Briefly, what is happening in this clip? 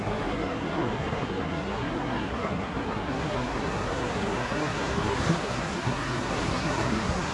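Whitewater rapids rushing steadily around the canoe, with wind noise on the microphone.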